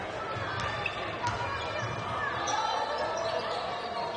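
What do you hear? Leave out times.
A basketball being dribbled on a hardwood court, with short high sneaker squeaks from players cutting on the floor. The sound rings and echoes in a large arena hall.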